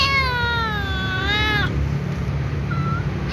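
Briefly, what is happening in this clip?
Ginger kitten meowing over and over, begging to be fed.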